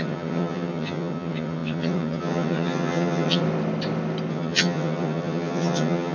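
Scattered light metallic clicks and taps as a refrigerant flaring tool's bar and clamp are handled and a copper tube is fitted into it, with a sharper click about four and a half seconds in. Under them runs a steady low hum.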